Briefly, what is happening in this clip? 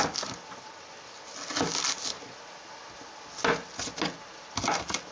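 Kitchen knife chopping an onion on a wooden cutting board.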